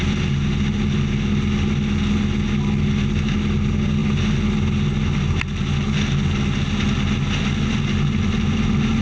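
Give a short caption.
Motorcycle engine running steadily at highway cruising speed, heard from on the bike itself, with wind and road noise over it.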